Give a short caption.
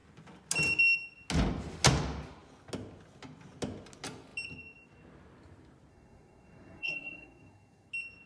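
Secustone fingerprint smart lock's keypad beeping.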